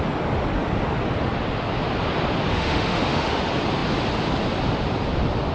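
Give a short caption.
Surf rushing onto a flat sand beach in a steady wash of noise that swells louder now and then.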